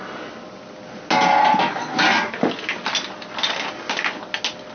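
The stainless-steel lid of an ultrasonic cleaner is set down with a ringing metal clang about a second in. Smaller clicks and rustles follow as a plastic zip bag of metal parts is lowered into the steel tank.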